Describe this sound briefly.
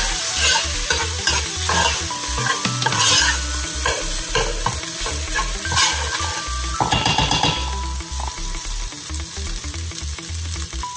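Cooked rice being stirred into onions and garlic frying in oil, with a steady sizzle under a metal spoon scraping and clicking against a ceramic-coated pot.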